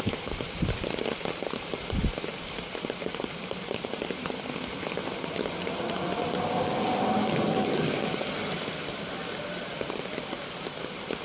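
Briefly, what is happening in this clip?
Steady monsoon rain, with many close drops ticking sharply over the hiss of the downpour.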